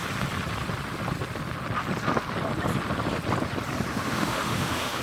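Small waves washing up the sand at the water's edge, with steady wind rushing over the microphone.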